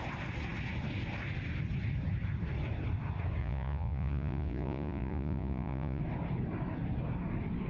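Aero L-39 Albatros jet trainer's turbofan at full power on take-off. The high whine fades after about three seconds as the jet climbs away, leaving a steady low rumble.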